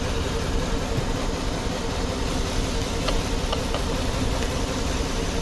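A 2007 Lincoln MKZ's 3.5-litre V6 idling steadily while it carries a cylinder 2 misfire (code P0302), which is traced to weak current on the cylinder 2 coil's second spark.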